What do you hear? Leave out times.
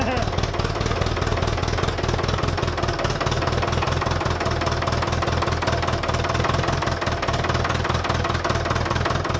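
Fordson Major diesel tractor engine started from cold.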